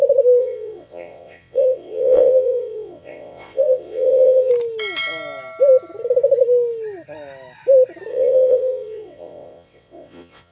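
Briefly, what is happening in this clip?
A caged ringneck (Barbary) dove.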